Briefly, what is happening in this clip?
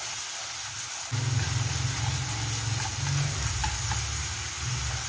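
Diced tomato and onion sizzling in oil in a frying pan, a steady hiss.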